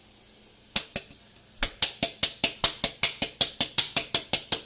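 Cookware being tapped: two single knocks, then a quick, even run of sharp taps, about six a second, as a bowl or utensil is knocked against the pot.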